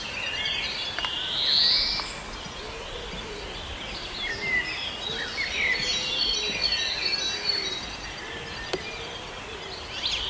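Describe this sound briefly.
Wild birds singing.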